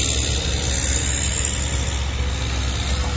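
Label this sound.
motor grader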